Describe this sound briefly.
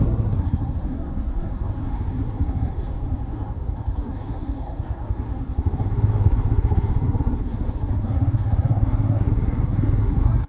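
Motorcycle engine running steadily while the bike is ridden along a rough road, heard from the rider's seat.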